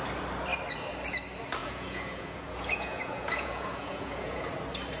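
Badminton rally: rackets striking the shuttlecock in a string of sharp hits, with court shoes squeaking on the floor between them.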